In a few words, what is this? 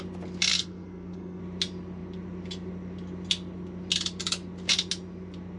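crimping tool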